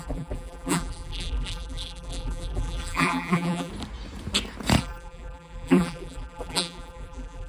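Small dogs play-fighting over a rope toy, growling, with short sharp snarls about once a second and one longer growl a little after three seconds in.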